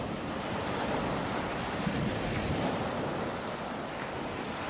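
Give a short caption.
Waves washing in.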